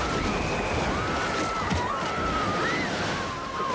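Film soundtrack of a shark attack on a sailboat: a loud, steady rush of crashing water and splashing, with high, wavering screams rising and falling over it.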